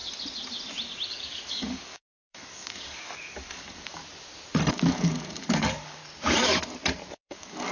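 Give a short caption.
BMX bike rolling down a leaf-covered dirt trail, heard from a phone mounted on the bike.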